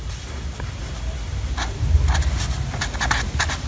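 Pen writing on paper: clusters of quick short strokes from about two seconds in, over a low steady hum.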